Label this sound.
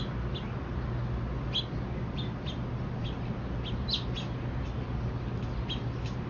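finch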